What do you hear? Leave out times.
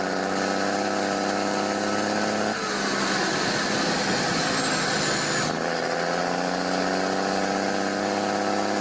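John Deere 6620 tractor's turbocharged six-cylinder diesel running through a straight-pipe exhaust, heard from inside the cab.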